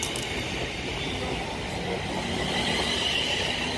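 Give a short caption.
Class 380 electric multiple unit passing close alongside the platform: a steady rumble of wheels on rail.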